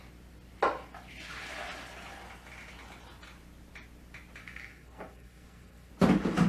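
Cooking liquid poured out of a Monsieur Cuisine kitchen machine's stainless-steel mixing bowl into a plastic bowl, a splashing pour that trails off. A sharp knock comes just before the pour, and a louder clatter near the end as the steel bowl is set back onto the machine's base.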